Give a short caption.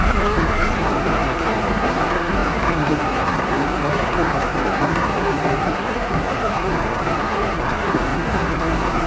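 Heavy rain and car tyres on a flooded road, heard as one steady hiss while driving through a downpour.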